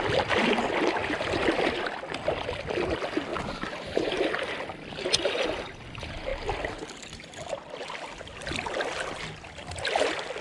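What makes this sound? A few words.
creek water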